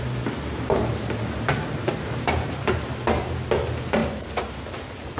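Footsteps on wooden stairs, starting about half a second in and going on at a quick, even pace of about two and a half steps a second, over a low steady hum.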